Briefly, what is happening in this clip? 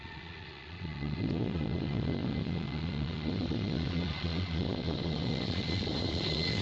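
Twin jet engines of a JetBlue Airbus airliner at takeoff power during its takeoff roll and liftoff.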